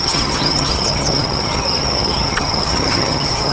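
Insects chirping in a steady, pulsing high trill, with a couple of faint short clicks near the end.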